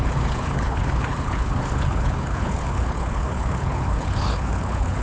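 Nukeproof Scout hardtail mountain bike rolling along a trail: a steady, even rumble of tyres and bike noise with no distinct knocks.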